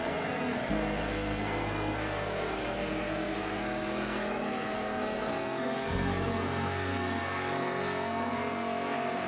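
Pickup truck engine held at high revs during a burnout, its rear tyres spinning on asphalt.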